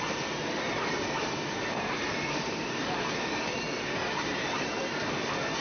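Steady running noise of printing-plant machinery, an even roar with faint steady high tones over it. A voice says "thank you" with a laugh at the start.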